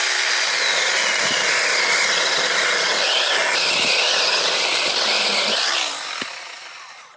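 Battery-powered mini chainsaw with a brushed motor cutting through a tree branch, the motor's whine wavering and dipping as the chain bites into the wood. It winds down and stops near the end as the cut finishes.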